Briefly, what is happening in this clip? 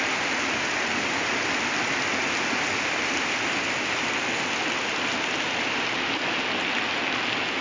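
Heavy rain falling steadily through tree leaves and onto wet ground, an even, unbroken hiss with no let-up.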